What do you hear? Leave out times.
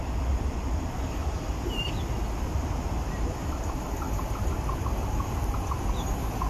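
Blue double-deck TER electric train approaching along the line, its sound growing steadily louder.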